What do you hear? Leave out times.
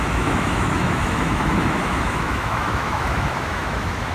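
Articulated lorry with a curtainside trailer driving past close by.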